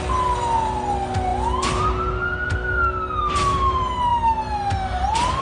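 Fire engine siren wailing, its pitch rising and falling slowly through one full cycle of about four seconds and starting to rise again near the end.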